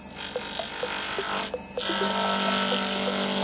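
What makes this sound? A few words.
wood lathe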